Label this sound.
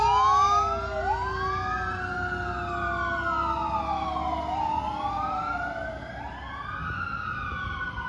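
siren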